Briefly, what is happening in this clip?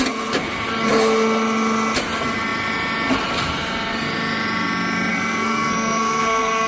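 Hydraulic salt block press running: a steady machine hum made of several held tones, broken by sharp clanks and clicks as the press moves through its cycle.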